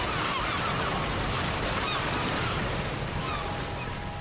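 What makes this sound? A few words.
bird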